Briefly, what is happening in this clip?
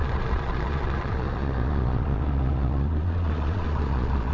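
Early 1999 Ford 7.3-litre Power Stroke V8 turbo-diesel idling steadily on a cold start; in the owner's view, a cold buzz test of the injectors has freed two sticking injectors for now.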